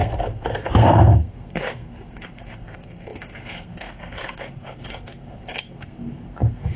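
Small scissors snipping the edges off a paper sticky note: a series of short, sharp snips, with one louder, longer noise about half a second in.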